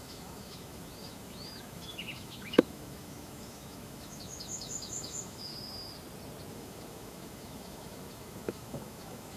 Grenzdorf, Ramin, Deutschland - sound of grenzdorf
A little impression of the nature sounds in Grenzdorf, a little village next to the polish-german border. Birds, insects, the wind just doin their thing in this peaceful landscape, far away from the hectics and the chaos of this world...